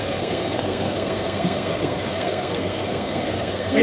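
Sliced fennel cooking in a cast-iron pan on the hob: a steady, even hiss.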